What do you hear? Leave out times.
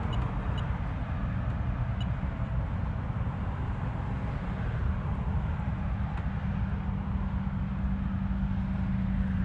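Road traffic.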